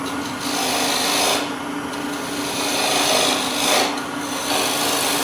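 Side-grind bowl gouge cutting into a spinning side-grain wood blank on a lathe, taking a series of bites to bring a tenon down to diameter: a hissing scrape of shavings that swells and eases several times over a steady hum.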